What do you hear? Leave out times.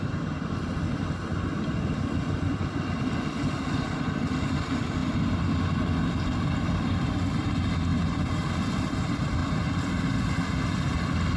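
Yanmar YH850 combine harvester's diesel engine running steadily under load while it harvests rice: a steady low drone with fainter steady higher tones above it.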